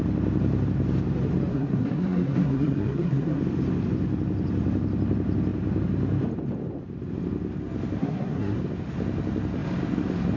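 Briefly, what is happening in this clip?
Engine of the boat carrying the camera running steadily, with wind and water hiss over it.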